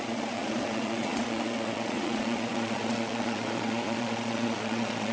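Steady hum of a small electric motor running, with a low, even drone and a couple of faint ticks.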